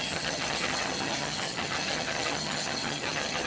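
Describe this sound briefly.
Freight train's steel wheels rumbling and clattering as coal hopper cars roll across a railroad diamond crossing, with heavy clanks now and then as wheels pound the crossing's gaps.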